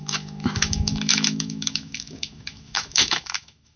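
Foil booster-pack wrapper crinkling and tearing as fingers pick open its crimped top edge, in a run of short crackles.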